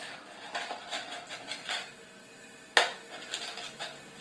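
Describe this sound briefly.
Loose screws clicking and rattling inside a small plastic tub as it is handled and searched through: a run of light ticks.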